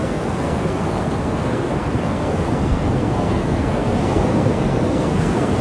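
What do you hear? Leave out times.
Ocean surf.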